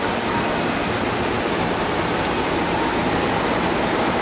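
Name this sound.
train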